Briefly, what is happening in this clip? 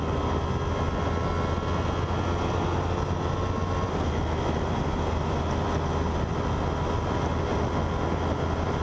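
Motorcycle engine running hard at track speed under heavy wind rush.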